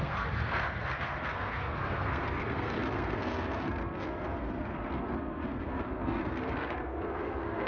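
Loud, steady jet-engine noise from a Blue Angels F/A-18 Hornet climbing steeply just after takeoff.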